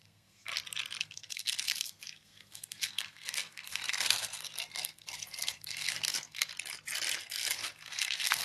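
Clear plastic bag crinkling in irregular crackly bursts as hands pull it open to unwrap a USB cable, starting just under a second in.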